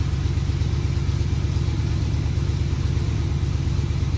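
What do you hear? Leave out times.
C3 Corvette's V8 idling steadily through used side pipes with built-in mufflers, really quiet for side pipes; the owner takes them for reverse-flow side-pipe mufflers, the quietest kind.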